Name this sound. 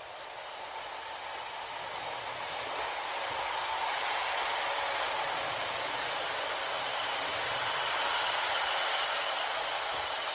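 diesel train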